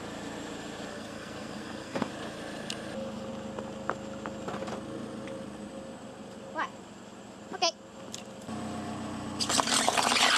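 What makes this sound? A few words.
paper cups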